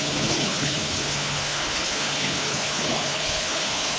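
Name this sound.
pressure washer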